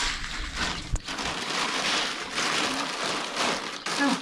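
A stone hand mill grinding wheat: a grating rasp of stone over grain that swells and fades with each turn. There is one sharp knock about a second in.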